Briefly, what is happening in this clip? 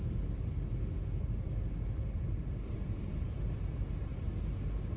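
Steady road noise inside a car driving on a wet expressway in heavy rain: a low, even rumble of tyres and engine.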